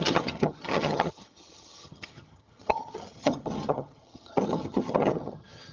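Wooden boards knocking and clattering against each other as they are shifted and pulled from a stack, in three bunches of knocks.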